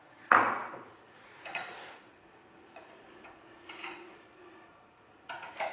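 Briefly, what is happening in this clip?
A spoon knocking and clinking against a glass mixing bowl while a thick chocolate mixture is stirred and scooped. There are about half a dozen scattered knocks.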